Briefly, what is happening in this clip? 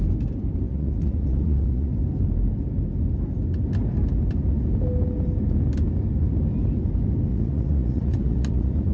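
Cabin noise of an Airbus A321neo in its initial climb just after takeoff: the loud, steady low rumble of its Pratt & Whitney PW1100G geared turbofans at climb power mixed with airflow over the fuselage, heard from a window seat over the wing.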